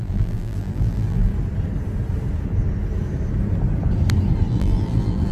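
Steady low rumble of a car's engine and tyres heard inside the cabin while driving. Two sharp clicks come about four and a half seconds in.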